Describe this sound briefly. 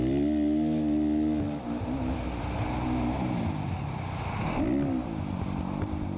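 Motocross bike engine heard from onboard, revving hard and dropping back over and over as the rider accelerates, shifts and rolls off around the track.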